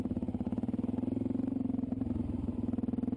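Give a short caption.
Dirt bike engine running under way on a rough trail, heard close from the rider's helmet.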